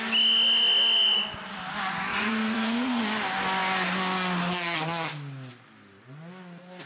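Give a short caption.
Peugeot 206 rally car driven flat out on a tarmac stage, the engine revving high and dropping again and again with gear changes and lifts.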